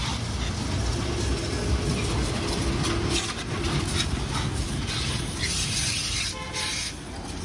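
High-pressure washer running steadily, its pump giving a low rumble under the hiss of the water jet spattering on the motorcycle's body panels.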